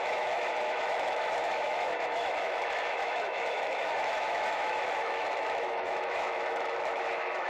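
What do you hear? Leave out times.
CB radio receiving a distant skip (DX) transmission.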